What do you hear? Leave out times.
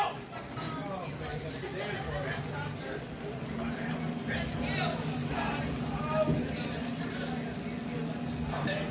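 Brazing torch flame hissing steadily while copper refrigerant tubing is brazed. A steady low hum runs underneath, and faint voices come and go.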